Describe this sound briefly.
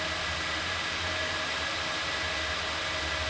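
Steady drone of yarn winding and twisting machinery in a glass-fibre plant: an even mechanical noise with a low hum and a few constant whining tones.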